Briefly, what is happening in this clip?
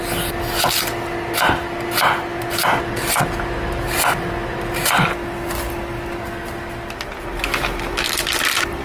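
Kitchen knife chopping onion and slicing carrot on a wooden cutting board.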